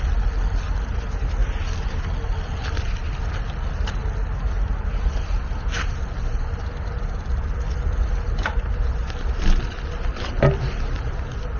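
Outdoor park ambience: a steady low rumble with a few light clicks scattered through it and one louder knock near the end.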